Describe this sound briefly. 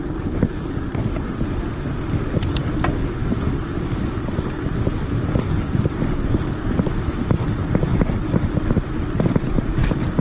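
Wind buffeting a handlebar-mounted camera's microphone over the rumble of bicycle tyres rolling downhill on pavement, with occasional sharp clicks and knocks from the bike going over bumps.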